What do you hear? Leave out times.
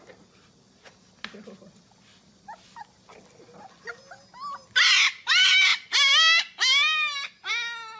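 Husky puppies in a wire crate yowling.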